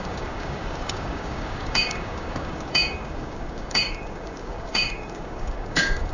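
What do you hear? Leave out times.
Wind rumbling steadily with an open fire crackling.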